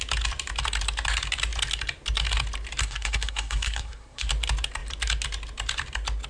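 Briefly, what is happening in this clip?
Continuous typing on an Ergodox EZ split keyboard with ZealPC 62g Zilents V2 silent tactile switches: a dense run of keystrokes with a few short breaks.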